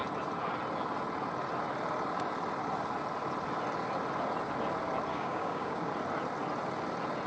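Small engine of a walk-behind pitch machine running steadily, heard from a distance.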